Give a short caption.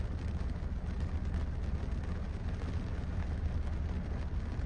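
Torrential tropical rain pouring down steadily.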